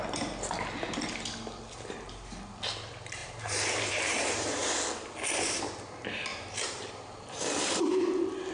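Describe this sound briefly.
Eating utensils clicking and scraping against bowls of noodles, in scattered sharp knocks.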